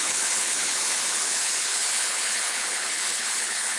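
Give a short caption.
Steam venting from an East Broad Top steam locomotive: a loud, steady hiss.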